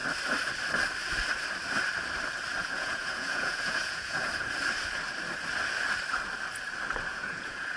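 Water rushing and slapping against a windsurf board sailing across choppy water: a steady hiss with small irregular splashes.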